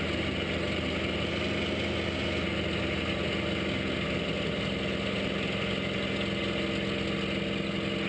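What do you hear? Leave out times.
Rolls-Royce Merlin V12 engine of a two-seat Spitfire heard from inside the cockpit in flight: a steady, very noisy drone that holds an even tone throughout.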